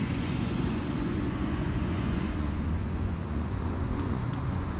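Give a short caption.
Boeing 737-800's CFM56 jet engines rumbling as the airliner passes high overhead.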